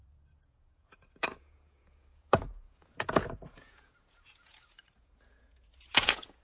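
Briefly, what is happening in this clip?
Firewood being split by hand.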